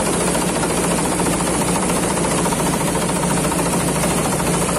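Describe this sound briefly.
Thai Seng Yont rice combine harvester working at full run while cutting rice: its engine and header machinery make a loud, steady drone with a continuous rapid mechanical clatter.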